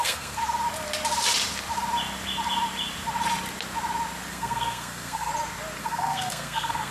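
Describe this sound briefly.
Birds calling.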